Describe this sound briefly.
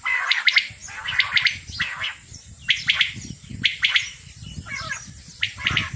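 A flock of caged male quails calling over one another.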